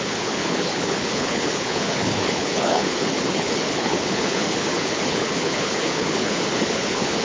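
Steady rush of flowing creek water, an even hiss with no break.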